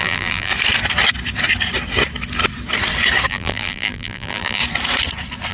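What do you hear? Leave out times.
3D puzzle pieces being handled and fitted together: irregular sharp clicks mixed with short scraping sounds.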